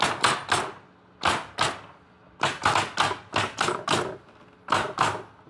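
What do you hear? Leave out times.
Pneumatic coil nailers firing nails into pallet boards.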